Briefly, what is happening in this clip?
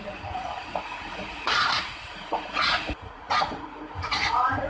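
Chopped fruit scraped off a plate into a plastic bowl.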